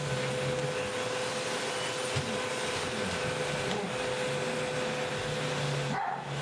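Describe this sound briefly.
Canister vacuum cleaner running steadily with a constant whine and rush of air, while a dog growls and barks at its floor head in long low stretches.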